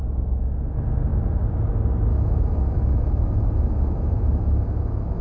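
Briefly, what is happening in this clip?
A steady low rumble with no clear pattern.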